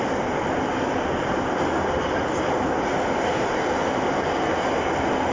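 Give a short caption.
Moscow Metro 81-717.5M 'Nomernoy' subway train running at speed through a tunnel, heard from inside the car: a steady, even rumble of wheels on rail and tunnel noise with no distinct clicks or squeals.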